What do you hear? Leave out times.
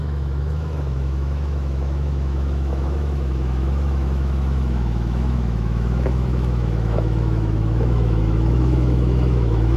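Turbo-diesel 4WD engine working up a steep rocky climb, its pitch rising and falling with the throttle.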